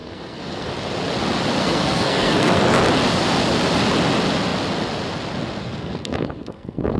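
Wind rushing over the microphone of a camera riding on a small radio-controlled plane in flight. The rushing swells to its loudest about three seconds in and then eases off.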